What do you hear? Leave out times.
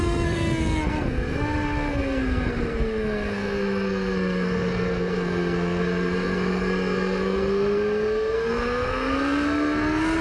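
Engine of a vehicle on a race track, running loud and continuous under load.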